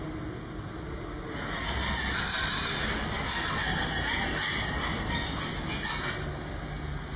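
A hand scraper rasps across a plaster wall in a run of quick strokes that starts about one and a half seconds in and stops near the end. A low room hum lies underneath.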